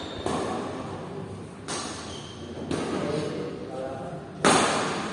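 Badminton rackets striking a shuttlecock in a rally, four sharp hits about a second and a half apart that ring on in a large hall, the loudest about four and a half seconds in. Shoes squeak briefly on the wooden court between shots.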